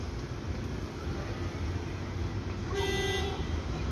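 A single short vehicle horn toot about three seconds in, over a steady low rumble of passing road traffic.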